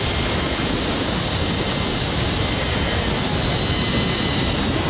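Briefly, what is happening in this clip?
Rider descending a long, fast zip line: steady rushing wind on the microphone, with a thin whine from the trolley's pulleys on the steel cable that slowly drops in pitch as the ride goes on.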